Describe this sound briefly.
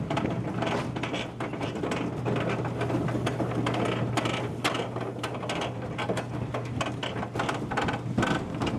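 Apples knocking and tumbling on a cider mill's conveyor, with a steady machine hum.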